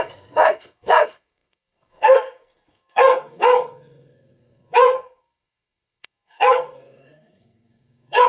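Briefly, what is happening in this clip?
A cat meowing: three drawn-out meows that rise and fall in pitch.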